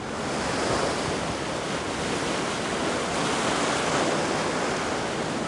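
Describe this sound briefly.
Motor yachts running past at speed: the rush of their bow spray and churning wake swells and fades several times as the boats go by, with wind on the microphone. A faint low engine hum sits under the water noise in the later part.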